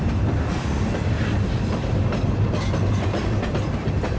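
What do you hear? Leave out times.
Loaded double-stack intermodal well cars rolling past close by. Their steel wheels run over the rails with a steady rumble and a continual clickety-clack of clicks.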